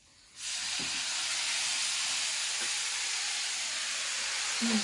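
Food sizzling in a hot frying pan. The sizzle starts suddenly about half a second in and then runs on steadily.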